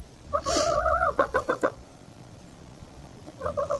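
Domestic hen calling: one drawn-out note followed by a quick run of about five short clucks, then a few more short clucks near the end.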